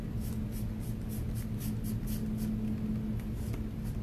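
Paintbrush strokes on canvas, a soft scratchy brushing repeated about five times a second with a short pause past halfway, smoothing out brush marks and blobs in wet paint. A steady low hum runs underneath.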